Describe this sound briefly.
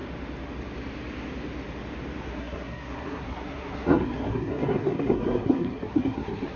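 City street traffic.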